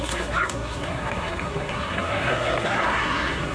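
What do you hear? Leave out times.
Players' and onlookers' voices calling across a field hockey pitch over steady outdoor background noise.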